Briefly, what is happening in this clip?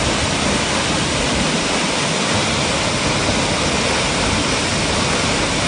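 Tall waterfall plunging into a rock pool.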